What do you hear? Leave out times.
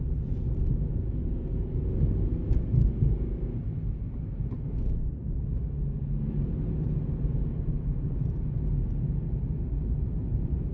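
Steady low rumble of a car driving along wet city streets.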